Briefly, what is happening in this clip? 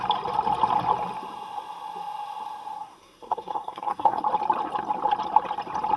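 Underwater recording of a scuba diver breathing through a regulator.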